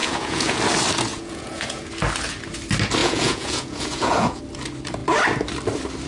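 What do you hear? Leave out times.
Soft plastic packaging pouches crinkling and rustling as they are handled and torn open, in irregular bursts.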